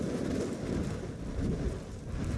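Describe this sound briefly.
Gusty wind buffeting the microphone: a rough rumble that swells and eases, over a steady hiss of wind and drizzle.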